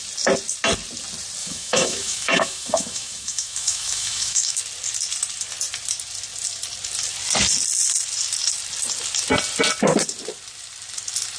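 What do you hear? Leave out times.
Vegetables sizzling in oil in a pan while a wooden spatula stirs and scrapes, giving frequent sharp knocks against the pan.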